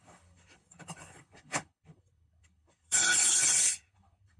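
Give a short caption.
Metal clicks, taps and knocks of a hex key and loosened parts as a circular saw is taken apart by hand.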